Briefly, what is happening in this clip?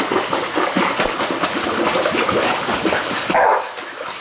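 Terrier barking in short, sharp barks.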